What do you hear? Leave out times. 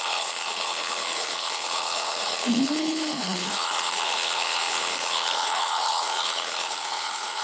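Electric dog-grooming clipper running with a steady hum as it trims a dog's coat.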